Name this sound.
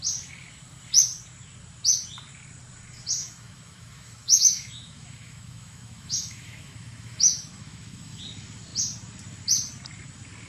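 bird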